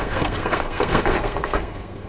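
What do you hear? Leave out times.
Irregular light clicks and scrapes of a screwdriver and bolts against a car's underbody shield as the shield is lined up and its bolts are started by hand.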